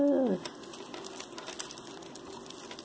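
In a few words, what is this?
humming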